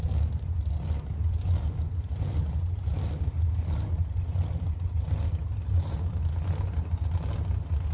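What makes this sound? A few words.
race car engine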